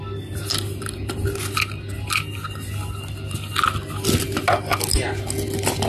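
Irregular sharp plastic clicks and small knocks from handling a flip-top plastic test-strip vial, snapping its lid shut and setting it into a fabric meter case, with a quick run of clicks near the end.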